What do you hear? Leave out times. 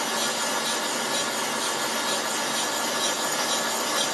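Milling machine spindle running in low gear while an auto-feed boring head cuts the cylinder-barrel shoulder in an air-cooled Volkswagen aluminium cylinder head. A steady scraping hiss of the cutter over a steady machine hum, as the boring bar feeds outwards toward its set diameter stop.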